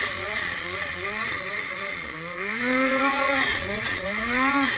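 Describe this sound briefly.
Turbocharged Polaris two-stroke snowmobile engine pulling a steep hill climb.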